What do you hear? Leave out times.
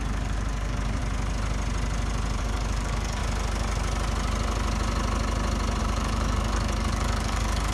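Massey Ferguson 383 tractor's four-cylinder Perkins diesel engine idling steadily.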